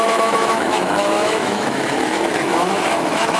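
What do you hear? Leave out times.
Several small demolition derby cars' engines revving hard together, their pitch climbing and dropping over and over as the cars ram and back off, with tyres spinning on the dirt.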